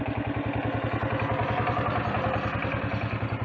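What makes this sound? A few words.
engine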